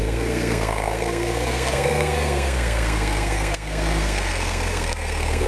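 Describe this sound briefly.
Toyota Land Cruiser engine revving up and down under load as the truck crawls through deep muddy ditch ruts, its note rising and falling again and again. The sound breaks off briefly a few times.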